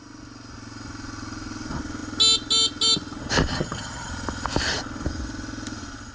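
Motorcycle engine running steadily at low speed. Three short beeps come about two seconds in, and scattered knocks and clatters follow later on a bike whose chain has been jumping.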